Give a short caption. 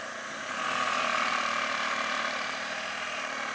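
Road traffic with auto-rickshaw engines running.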